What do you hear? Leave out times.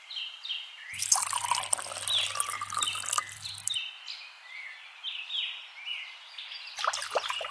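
Several birds chirping and trilling. Short stretches of scratchy rustling noise come and go.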